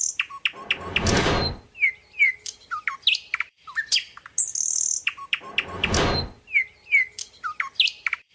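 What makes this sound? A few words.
sound effects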